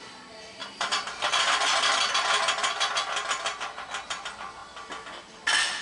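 A rapid metallic clicking rattle, like a ratchet, that starts about a second in and slows and fades over about three seconds, followed by one sharp knock near the end.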